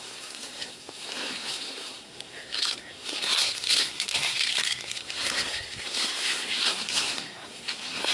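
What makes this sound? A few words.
plastic bag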